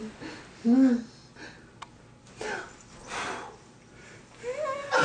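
A baby's breathy giggles and short vocal sounds, broken by pauses, with a louder adult voice or laugh near the end.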